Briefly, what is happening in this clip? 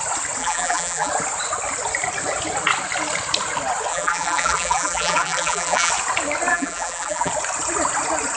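River water flowing.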